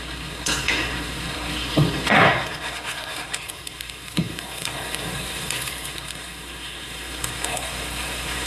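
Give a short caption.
Egg omelette frying in a non-stick pan with a steady sizzle, while a spatula knocks and scrapes against the pan now and then as it is turned and folded.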